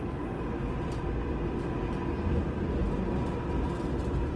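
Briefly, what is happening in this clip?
Seoul Subway Line 8 train running at speed through a tunnel, heard from inside the car: a steady rumble from the wheels and rails with a steady whining hum over it, and a few sharp knocks.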